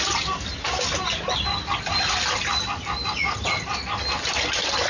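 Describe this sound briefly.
Clothes being hand-washed in a plastic basin of water: wet cloth swished, squeezed and rubbed, coming in bursts with quieter stretches between.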